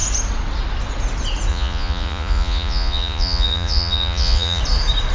on a bench at nordufer, listening to city hum, distant sounds and a train passing-by on the bridge above
(SD702, DPA4060)